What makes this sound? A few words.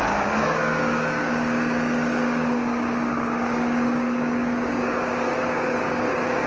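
diesel engine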